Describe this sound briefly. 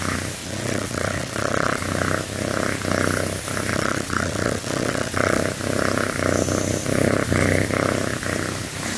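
Domestic cat purring faintly in an even rhythm of breaths, lying relaxed close to the microphone.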